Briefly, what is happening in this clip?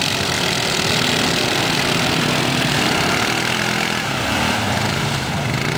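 ATV (quad bike) engines revving up and down over and over, working hard through deep mud.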